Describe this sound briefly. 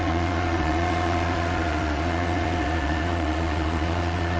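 Skid steer loader's diesel engine running steadily while the machine pushes a pig pen across the ground.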